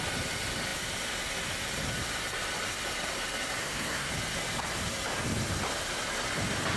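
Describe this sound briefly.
Steam tank locomotive No. 4 Loch, a 3 ft gauge Beyer Peacock 2-4-0T, heard first from its cab as a loud, steady rush of running noise and steam.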